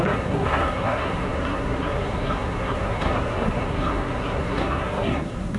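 Buttons pressed on a push-button desk telephone, a few sharp clicks at the start, followed by a light, even ticking about twice a second that stops shortly before the end.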